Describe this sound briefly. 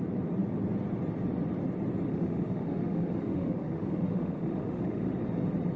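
Steady cabin noise inside an Airbus A320 in flight: an even, low drone of the jet engines and the air rushing past the fuselage.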